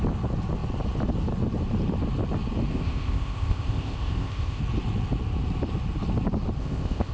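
Wind buffeting the microphone of a camera carried on a moving bicycle: a steady, choppy low rush of wind noise.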